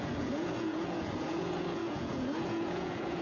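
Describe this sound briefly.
Modified exhausts of classic Japanese cars, a Kenmeri Skyline against a Savanna RX-7 in a loud-exhaust rev-off, revved hard over and over.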